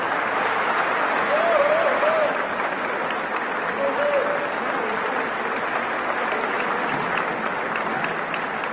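Audience applauding steadily after a live orchestral cantorial performance, with a few voices calling out over the clapping.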